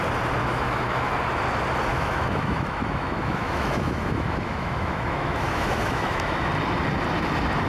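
Steady roar of a Boeing 747-400's four Rolls-Royce RB211 jet engines as the airliner touches down and rolls out along the runway, swelling slightly near the end.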